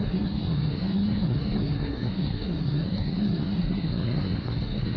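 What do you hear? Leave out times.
A steady low engine hum with a constant pitch, over a faint even hiss.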